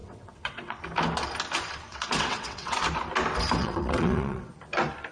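Keys jangling and clicking at a door lock, with the metal door handle rattling: a run of irregular clicks and clatters, loudest about four seconds in.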